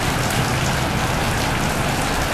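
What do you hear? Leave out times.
Steady rain falling on an iron roof and wet paving, with many single drops hitting close by.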